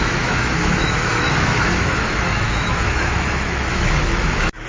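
Steady road traffic noise: a continuous rumble of passing vehicles' engines and tyres. It cuts off abruptly near the end and comes back quieter.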